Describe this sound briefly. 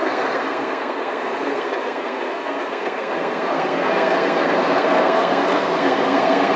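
BDZ passenger train running along the line, a steady loud rolling rumble of wheels on rails with some clickety-clack.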